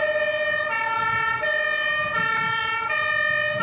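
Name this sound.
siren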